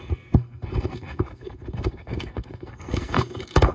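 A screw-in eye hook slowly pulling a pushed-in dust cap back out on a Sansui woofer: scattered crinkly scrapes and small clicks from the cap and hook. There is a sharp click about half a second in and two sharp knocks just before the end.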